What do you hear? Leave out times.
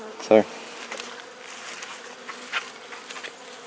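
Honey bees buzzing around an opened hive: a steady, even hum, with a couple of short light knocks along the way.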